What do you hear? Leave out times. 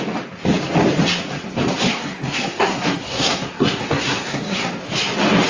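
A bull terrier racing and leaping about on a bed, its paws thudding and scrabbling on the mattress amid rustling sheets and pillows, in an irregular run of bumps and rustles.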